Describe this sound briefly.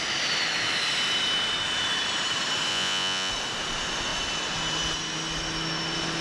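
Boeing F/A-18 Hornets' twin General Electric jet engines running at ground idle: a loud steady roar with a high whine.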